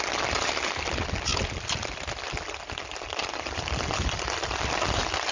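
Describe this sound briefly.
Heavy rain falling, a steady hiss, with a few sharp cracks or knocks over it.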